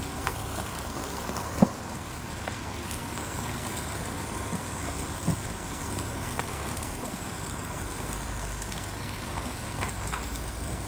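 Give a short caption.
Slices of beef sizzling steadily on a hot grill plate.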